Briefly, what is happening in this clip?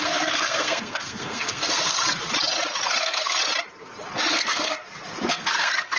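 Hand file rasping along the edges of a thin sheet-metal bracket, deburring it.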